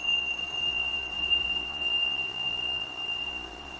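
A steady, high, pure ringing tone held at one pitch, over a low hum that swells and fades in level about once a second.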